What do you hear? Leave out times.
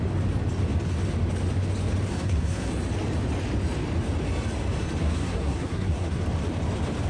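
Norfolk Southern diesel freight train's air horn sounding three long blasts with short breaks.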